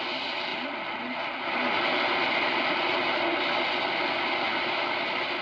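Tecsun H-501X shortwave receiver in AM mode being tuned up through the 49-metre broadcast band: a steady wash of static and noise between stations, getting louder about a second in.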